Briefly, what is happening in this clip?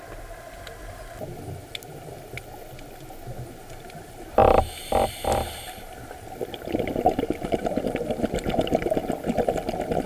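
Underwater scuba-diving audio.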